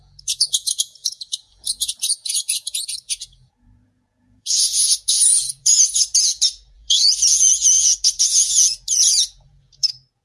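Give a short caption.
Rat squeaking.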